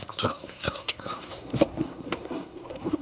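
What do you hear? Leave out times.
A person biting and chewing mouthfuls of freezer frost, a dense run of crisp crunches that keeps up throughout.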